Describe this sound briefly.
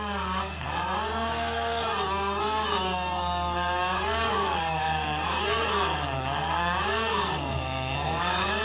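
Husqvarna 562XP two-stroke chainsaw running at full throttle, its pitch repeatedly sagging and recovering as it is loaded in a cut. The saw now runs and pulls cleanly, its earlier running trouble traced to a loose fuel hose that let in air.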